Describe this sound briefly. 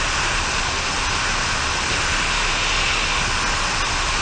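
Steady rush of wind and road noise from a vehicle travelling at speed, with a constant low rumble underneath.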